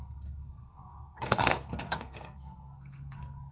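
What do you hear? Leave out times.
Small metal tools clicking and scraping against the flywheel hub of a brushcutter engine as a washer is prised off the crankshaft: irregular light clicks.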